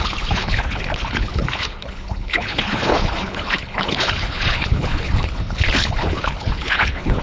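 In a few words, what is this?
kayak paddling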